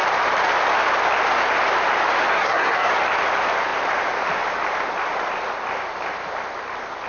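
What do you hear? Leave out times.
Large audience applauding after a choir's piece ends.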